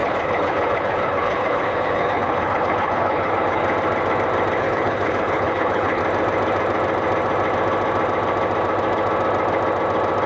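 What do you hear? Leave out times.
EMD 645 V12 turbocharged two-stroke diesel running steadily, heard right over its open rocker boxes, with a fast, even mechanical clatter from the valve train.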